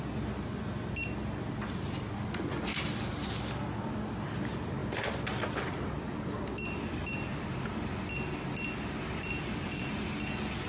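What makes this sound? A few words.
barcode scanner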